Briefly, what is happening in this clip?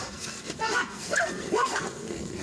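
A dog barking in short repeated yaps.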